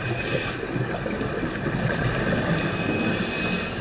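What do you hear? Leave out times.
Scuba diver breathing through a regulator, heard underwater.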